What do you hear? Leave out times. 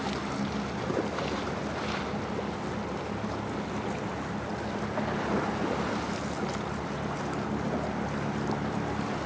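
Wind buffeting the microphone and lake water lapping against a stone breakwall, under a steady low hum from a passing Great Lakes bulk freighter's engines.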